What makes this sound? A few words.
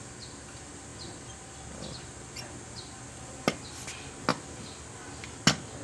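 clutch motor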